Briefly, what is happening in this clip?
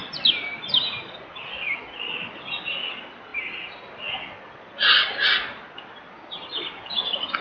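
Forest birds calling and singing: a string of short high chirps and phrases.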